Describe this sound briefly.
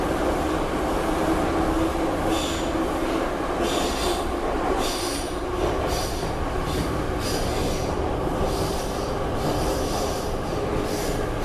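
Moscow Metro train running through a tunnel, heard from inside the carriage: a steady loud rumble and wheel noise with a hum that drifts in pitch.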